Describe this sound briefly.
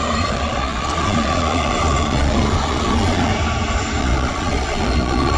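A loaded steel-coil freight train rolls past on a curve with a low rumble, its wheel flanges squealing in steady high tones.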